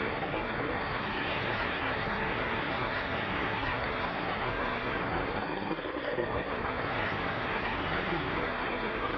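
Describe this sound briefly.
ZMR250 FPV racing quadcopter's motors and propellers in flight, heard from its onboard camera: a loud, steady rush of prop and wind noise with a faint motor whine that shifts in pitch with the throttle.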